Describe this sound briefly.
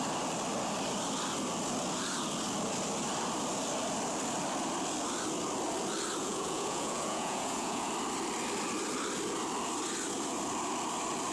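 Propane burners of a rotating mesh-drum chile roaster running with a steady loud roar.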